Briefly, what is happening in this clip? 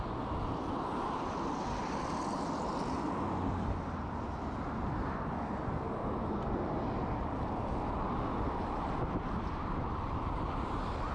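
Bafang BBS02 750W mid-drive e-bike motor whining under load, under a steady rush of wind on the microphone, while the bike rides off-road.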